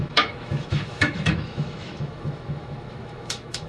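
Screwdriver working on old metal hardware on a wooden cabinet door: scattered light clicks and taps as screws and a hinge are loosened, with a small run of clicks near the end.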